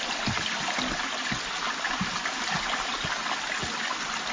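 Small forest brook trickling steadily under a wooden plank footbridge, with soft, irregular footsteps.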